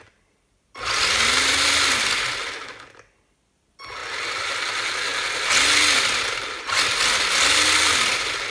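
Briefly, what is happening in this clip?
HBX Spectre 1/14 4WD RC truck's brushed electric motor and geared drivetrain revving with the wheels spinning freely in the air: a whine that rises and falls with each throttle pull.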